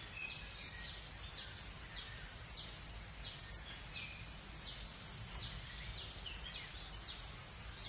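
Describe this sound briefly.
Steady high-pitched drone of insects.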